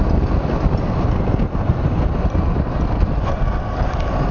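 Wind rushing over the action camera's microphone while riding a Honda Cross Cub 110, with its small air-cooled single-cylinder four-stroke engine running steadily underneath. The noise is heaviest in the low end and stays even throughout.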